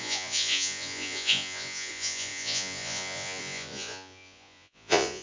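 Kitchen tap running, water splashing into an enamel kettle, fading out about three and a half seconds in. Near the end comes a sharp knock, the loudest sound, and then a lighter one as the enamel kettle is set down on a wooden table and its lid handled.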